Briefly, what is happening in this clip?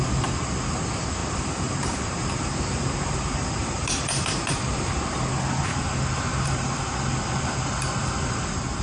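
A steady chorus of insects trilling.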